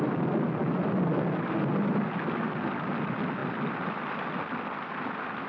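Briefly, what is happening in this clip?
Steady rush of a rainstorm with wind on an old, dull-sounding film soundtrack.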